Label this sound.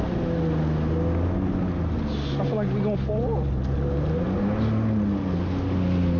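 jet ski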